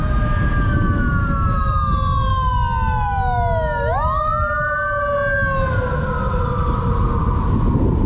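An emergency vehicle's siren wailing. Its pitch slides slowly down, jumps back up about three and a half seconds in, then falls away and fades near the end, over the steady low rumble of road noise.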